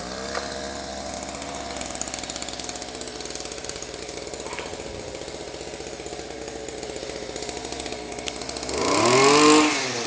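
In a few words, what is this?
brush cutter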